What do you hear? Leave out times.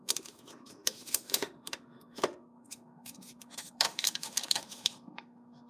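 Plastic blister pack of a CR2032 coin cell clicking and crackling in irregular sharp snaps as it is worked open by one hand to free the battery.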